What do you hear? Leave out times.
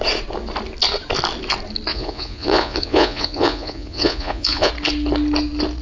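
A person chewing cold boneless chicken feet in a spicy cucumber-and-onion salad, close to the microphone. It is a steady run of crisp crunches.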